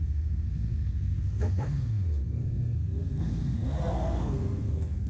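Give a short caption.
Several motorcycle engines running at low speed, heard from the rider's seat.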